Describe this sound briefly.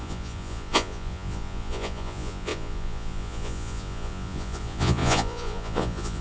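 Car cabin with the engine idling as a steady low hum, and scattered sharp clicks and small knocks from things being handled inside the car.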